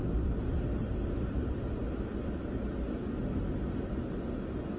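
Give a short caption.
Vehicle engine and tyres on a dirt trail heard from inside the cabin: a steady low rumble with road noise.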